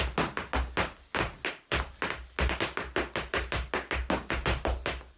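Irish dance hard shoes (heavy shoes) beating out a hornpipe step on a floor mat: a rapid run of sharp taps, clicks and stamps, several a second, which stops just before the end.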